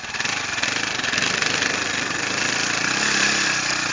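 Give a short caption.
Enduro motorcycle engine running under way, its revs rising and falling again and again as the rider works the throttle, heard from a camera mounted on the bike.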